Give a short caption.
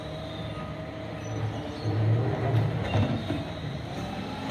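Side-loading garbage compactor truck at work.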